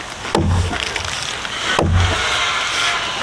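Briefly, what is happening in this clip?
An axe chopping roots off a robinia log's root end.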